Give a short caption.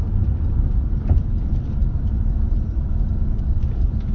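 Car cabin noise while driving.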